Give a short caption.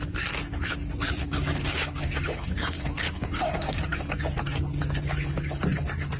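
Golden snub-nosed monkey biting, tearing and chewing crisp lettuce leaves, with a fast, irregular run of crunchy, crackling clicks.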